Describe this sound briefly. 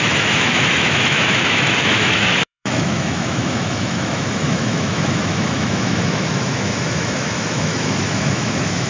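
Waterfall's steady rush of heavy white water, loud and close.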